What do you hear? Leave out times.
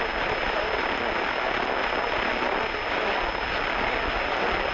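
Single-engine propeller plane at full power climbing out after takeoff, heard through the headset intercom as a steady hiss with faint crackle. A faint steady high tone runs over it.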